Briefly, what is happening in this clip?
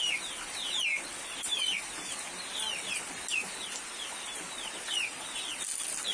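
Chicks peeping over and over, many short high chirps that fall in pitch.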